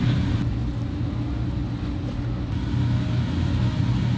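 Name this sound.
clam shells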